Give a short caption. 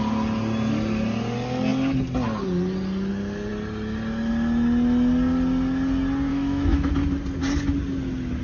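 Stock V6 car engine at full throttle, pitch climbing through the gears and falling back at each upshift, over two hard pulls with a short lull between.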